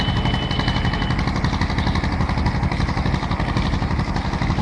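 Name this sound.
engine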